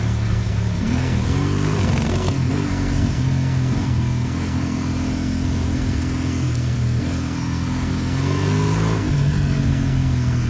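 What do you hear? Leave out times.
Parallel-twin adventure motorcycle engine under way off-road, its revs rising and falling and stepping between gears, with wind noise over the microphone.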